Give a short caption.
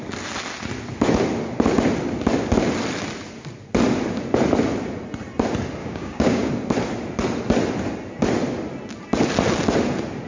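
Temple-festival kambakkettu fireworks display firing non-stop: bangs and crackling follow one another without a break.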